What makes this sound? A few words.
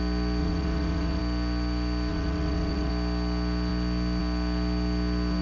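electrical hum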